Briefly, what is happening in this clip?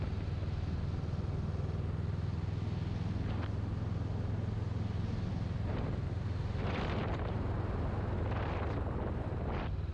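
Honda Rebel 500's parallel-twin engine running steadily at cruising speed, heard from the rider's position.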